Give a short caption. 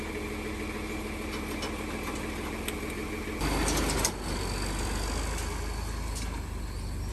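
John Deere farm tractor's engine idling steadily.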